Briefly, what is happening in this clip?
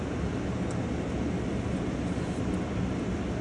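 Steady low rumbling noise, with a couple of faint high ticks.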